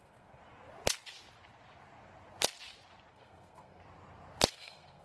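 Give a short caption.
A 5.5-foot, 12-plait waxed bullwhip with a shot-loaded core being test-cracked.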